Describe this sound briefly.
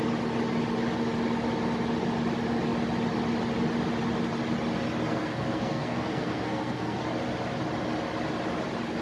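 Large Mitsubishi diesel engine of a Kohler generator set running at a constant speed: a steady, even hum over a broad rushing noise that does not change.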